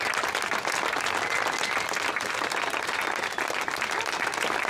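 Crowd applauding: many people clapping in a dense, uneven patter that starts as the sung final chord ends.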